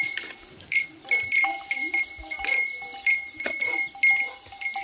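Small metal cowbell clinking as the cow walks, about three strikes a second, each ringing briefly.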